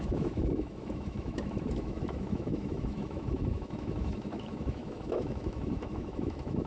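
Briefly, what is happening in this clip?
Outboard motor of a small aluminium boat idling.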